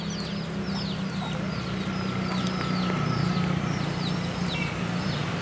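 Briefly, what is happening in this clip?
Diesel engine of an Isuzu Giga truck hauling a shipping container, a steady low drone growing louder as it approaches.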